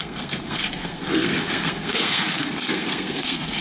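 Tennis overgrip being stretched and wound around a racket handle: a faint rustling of the tacky tape against the grip, with three sharper crackles in the second half as the tape is tugged and peels.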